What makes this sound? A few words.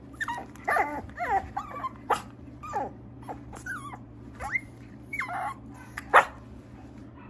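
puppy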